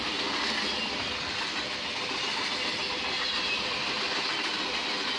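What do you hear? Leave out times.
Freight cars of a mixed freight train rolling past at close range: steel wheels running over the rails in a loud, steady rumble and clatter.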